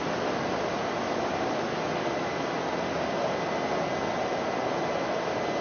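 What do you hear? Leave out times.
Steady machinery noise of a robotic board-feeding cell and edge banding machine running, with a faint steady high whine.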